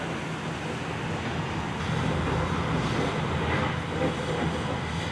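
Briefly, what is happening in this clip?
Cutting torch hissing steadily as it cuts through the steel wall of a smokestack.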